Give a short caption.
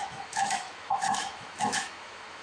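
Chef's knife chopping fresh parsley on a wooden cutting board.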